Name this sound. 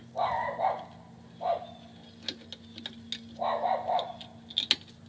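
brake spring retainer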